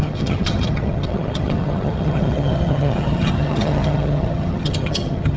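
Scattered clicks and small metal knocks as the battery cable is fitted onto the alternator's terminal by hand, over a steady low rumble.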